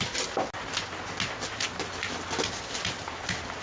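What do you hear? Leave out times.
Pestle pounding in a heavy mortar.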